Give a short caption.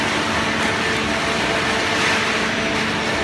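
Horizontal hydraulic baler and its feed conveyor running: a steady mechanical hum with a few held tones over broad machine noise.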